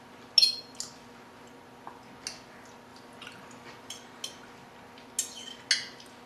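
A metal fork clinking and scraping on a dinner plate as pasta is twirled and eaten: scattered sharp clinks, the loudest about half a second in and another strong pair near the end. A faint steady hum lies underneath.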